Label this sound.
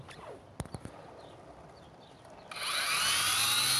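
quadcopter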